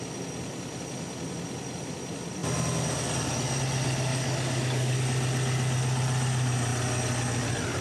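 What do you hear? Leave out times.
Pickup truck engine running steadily at low speed while it backs the boat trailer into the water and pulls it out again.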